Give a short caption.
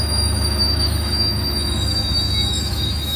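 Metrolink diesel commuter train passing close by.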